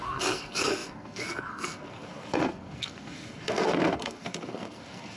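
Man slurping ramen noodles from a metal pot in several short slurps. About two and a half seconds in comes one sharp metal clank as the pot is set down on the camp stove, then a burst of chopsticks clattering inside the pot near four seconds.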